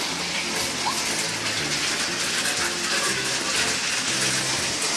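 Hail and heavy rain falling: a dense, steady hiss of water with many sharp ticks of hailstones striking.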